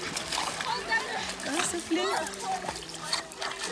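Two dogs swimming close together, their paddling splashing and sloshing the lake water in irregular strokes, with short voice-like sounds over it, loudest about two seconds in.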